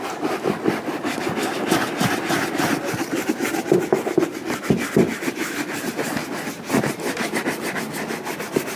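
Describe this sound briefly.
Small bristle brush scrubbing leather lotion into a black Horween Chromexcel leather boot in quick back-and-forth strokes.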